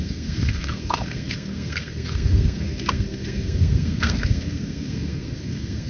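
Pond water sloshing and dripping as hands work through a netting fish trap held in the water. There are scattered small splashes and drips over a low, uneven rumble.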